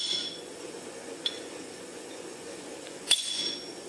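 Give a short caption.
Steel striking a steel anvil.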